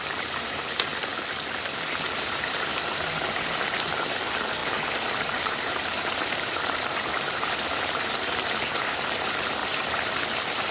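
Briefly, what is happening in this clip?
Chicken curry boiling hard in a nonstick wok: a steady bubbling hiss with a few faint pops. The tough desi chicken is being boiled in added water to soften it over a long cook.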